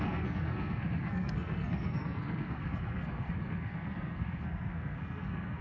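GWR steam locomotive and its train of coaches climbing away, a steady rumble of wheels and exhaust fading slowly as the train recedes, with a few faint high chirps.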